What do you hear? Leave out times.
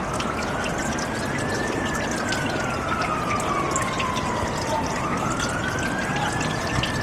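Small pond fountain spraying and splashing back onto the water surface: a steady trickle.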